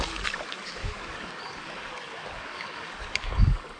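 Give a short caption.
Shallow river water splashing and trickling over a rocky bed.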